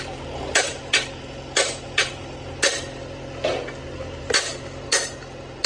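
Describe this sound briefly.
Sharp metal-on-metal clinks and taps from tools and engine parts being handled.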